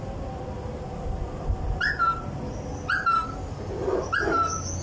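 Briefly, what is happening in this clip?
Caged parakeets chirping.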